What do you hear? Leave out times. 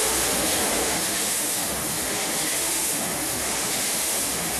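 Automatic rice-cake weighing and packaging machinery running: a continuous loud mechanical clatter with a regular rhythm.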